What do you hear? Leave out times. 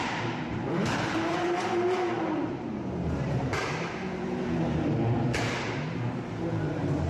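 Car engines revving, their pitch rising and falling, echoing under the concrete deck of a multi-storey car park.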